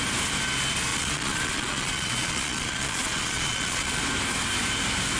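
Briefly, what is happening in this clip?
Fire engine running steadily at high revs to drive its water pump, with a steady high whine over the rush of the water jets.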